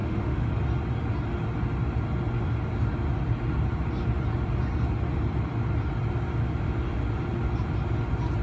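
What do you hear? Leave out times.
Steady engine and airflow noise inside the cabin of a Boeing 747-400 climbing out after takeoff, heard from a seat over the wing near its Rolls-Royce RB211 engines. A deep, even rumble with a few faint steady whine tones above it.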